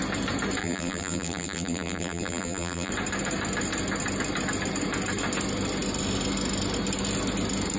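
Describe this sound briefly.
Steady low machine hum of convenience-store refrigeration equipment: the frozen-drink dispenser and the glass-door drink coolers.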